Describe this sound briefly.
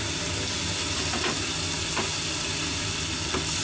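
Mizuna and chirimen jako sizzling steadily as they are stir-fried in a pan.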